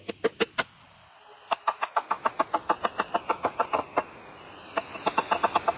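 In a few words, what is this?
hatchet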